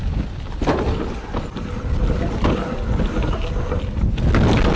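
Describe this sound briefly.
Mountain bike riding fast down a rough trail: tyres rolling over dirt and rock, and the bike knocking and clattering over bumps. A steady low rumble of wind on the microphone runs under it.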